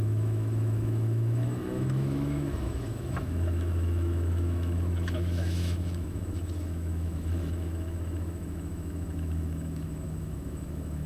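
Car engine heard from inside the cabin, running at low, fairly steady revs; its note breaks and changes pitch about one and a half seconds in, then holds steady again. The sound cuts off abruptly near the end.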